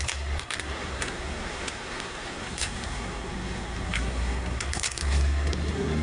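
Charcoal-grilled banana-leaf wrapping crinkling and crackling as hands peel it open. Scattered sharp crackles come in a cluster at the start and again around five seconds in, over a steady low hum.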